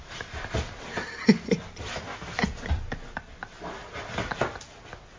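Scratching and knocking as a long-haired cat scrabbles with its claws at a fabric sofa, trying to climb back up from the edge, with two short voice sounds a little over a second in.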